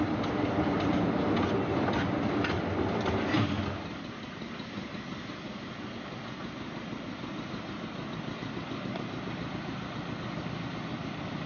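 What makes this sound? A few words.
diesel locomotive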